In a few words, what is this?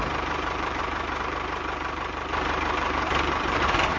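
plastic bag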